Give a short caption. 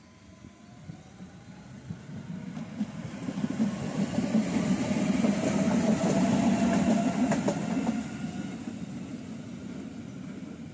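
A Budapest Tatra T5C5 two-car tram approaching and passing close by.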